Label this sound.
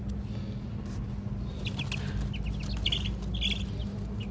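chick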